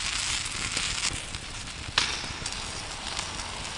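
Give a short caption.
Wood fire crackling under a plancha of frying potato slices.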